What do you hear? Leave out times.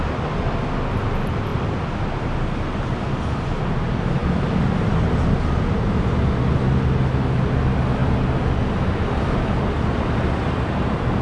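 City street traffic: a steady wash of road noise with motor vehicle engines passing.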